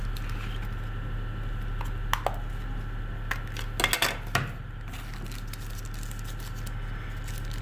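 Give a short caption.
Small plastic clicks and taps from handling a keypad mobile phone as its back cover is pried off and the battery is readied.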